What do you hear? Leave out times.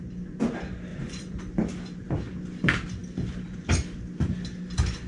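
Scattered light clicks and metallic clinks of hand tools and steel C clamps being handled and set, over a steady low hum.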